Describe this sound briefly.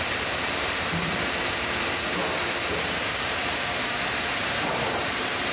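Steady din of sawmill machinery running.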